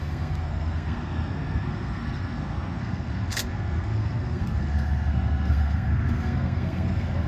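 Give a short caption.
Steady low rumble of traffic on a nearby highway.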